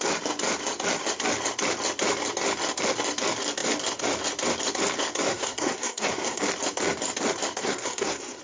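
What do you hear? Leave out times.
Hand-operated Butterfly vegetable chopper running. Its stainless-steel blades spin inside the plastic bowl, chopping onion and green chillies with a fast, continuous clatter.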